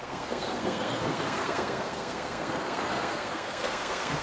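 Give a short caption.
Ocean waves washing in and out.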